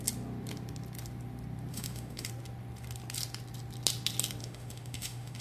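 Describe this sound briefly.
Hard-boiled eggshell crackling and scraping as a metal teaspoon is worked under it to peel it away.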